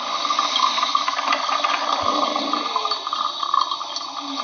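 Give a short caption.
A running coffee machine: a steady liquid hiss.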